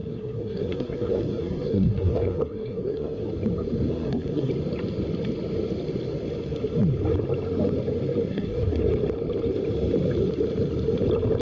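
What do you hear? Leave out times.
Muffled underwater noise picked up by a submerged camera: a steady, dense low rumble.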